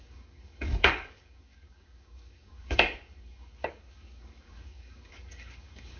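Kitchen knife chopping potatoes on a plastic cutting board: three sharp knocks of the blade hitting the board, about a second in, at three seconds and just before four seconds.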